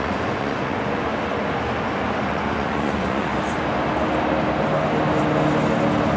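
Beechcraft F90 King Air's twin turboprop engines running up at the runway threshold for takeoff, growing louder, with a steady droning tone emerging about halfway through over a constant rushing noise.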